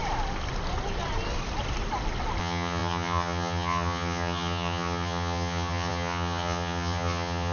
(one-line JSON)
{"title": "Peachtree Dunwoody Rd, Atlanta, GA, USA - Little Nancy Creek", "date": "2021-02-21 16:30:00", "description": "A recording made along Little Nancy Creek. The trickling of water is the predominant sound, but children in the background are still quite audible. There are birds and other environmental sounds interspersed throughout the recording. A dried leaf can be heard rustling in close proximity to the left microphone at the end of the recording. This recording was made using the \"tree ears\" strategy, whereby the microphones were mounted on each side of a medium-sized tree. The result is a large stereo separation.\n[Tascam Dr-100mkiii & Primo EM272 omni mics)", "latitude": "33.86", "longitude": "-84.36", "altitude": "277", "timezone": "America/New_York"}